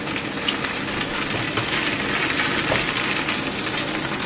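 Oil and masala sizzling steadily in a non-stick griddle pan around pan-fried chicken pieces that are done cooking, with a fine crackle.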